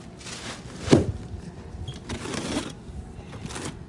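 A large cardboard box scrapes and lands with a thump about a second in as it is set down. Then come short rasps of a box cutter slicing through its packing tape.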